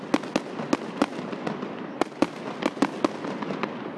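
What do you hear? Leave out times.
Aerial fireworks display: a rapid, irregular run of sharp bangs and cracks from bursting shells over a steady rushing crackle.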